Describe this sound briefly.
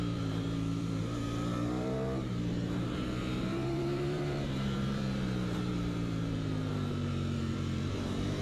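Ducati Streetfighter V4's 1103 cc V4 engine under way at speed, heard from the rider's seat. The revs climb and fall back several times as the rider works the throttle and the gears.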